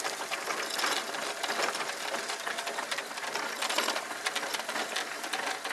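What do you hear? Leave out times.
Power wheelchair rolling along a gravel road: a steady crackle of small clicks and rattles.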